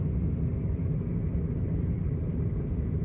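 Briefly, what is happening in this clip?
Steady low rumble of a motor vehicle in motion.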